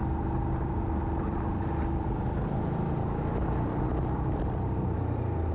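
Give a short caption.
Motorcycle engine running at road speed, its hum drifting gently up and down with the throttle, under a steady low rush of wind on the microphone.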